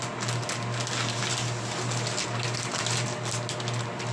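Paper and plastic packaging being handled, with rustling and scattered light ticks and taps, over a steady low hum.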